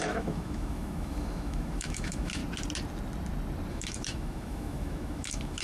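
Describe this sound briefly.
Small clicks and ticks of a screwdriver working a pistol's trigger screw and of parts being handled on a rubber mat.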